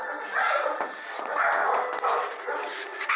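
A dog barking several times in short bursts.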